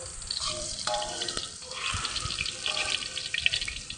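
Tofu cubes frying in hot oil in a wok over a wood fire, a dense sizzling crackle, with light clicks of a metal spatula turning them against the wok and one sharper click near the end.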